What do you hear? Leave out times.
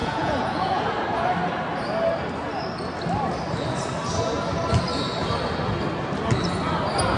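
Basketballs bouncing on an indoor court floor, with many knocks heard throughout, over a steady murmur of many voices echoing in a large sports hall.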